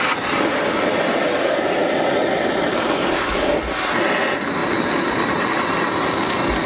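Engine of a se kang, a two-wheel farm tractor pulling a cart, running steadily while under way.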